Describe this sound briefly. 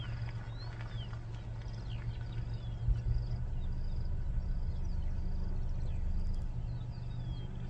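Outdoor grassland ambience.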